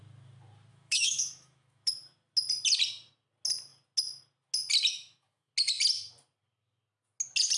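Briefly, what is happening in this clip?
Lovebird calling: a long run of short, shrill, scratchy chirps and squeaks, given in quick clusters with brief pauses between.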